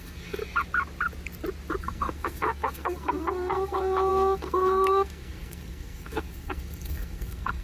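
Hens clucking as they peck grain from a hand: a run of quick short clucks builds into two longer, held calls about halfway through.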